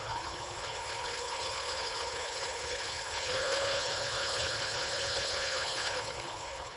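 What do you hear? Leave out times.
Electric drill with a 3/16-inch bit drilling out the screw holes in an aluminum MAF sensor housing.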